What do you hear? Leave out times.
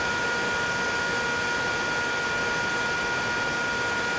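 Ritewing Drak flying wing's electric pusher motor and propeller in flight, heard from the onboard camera. A steady droning whine runs at constant pitch over a loud, even rush of air, with a thin, very high whine above it.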